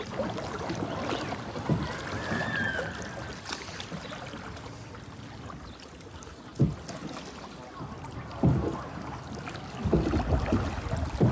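A long wooden boat being paddled through shallow floodwater, with water swishing and lapping along the hull. There are several short low thumps in the second half.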